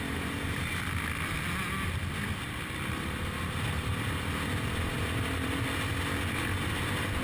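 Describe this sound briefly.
Motocross bike engine heard from an onboard camera, revving up and dropping back again and again as the rider accelerates and shifts through the gears.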